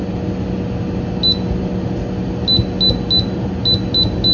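Touch controls of an electric cooktop beeping as the heat is set for boiling water: one short high beep, then a quick run of short beeps about three a second, over a steady low hum.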